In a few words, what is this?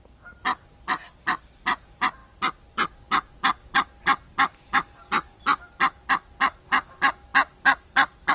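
goose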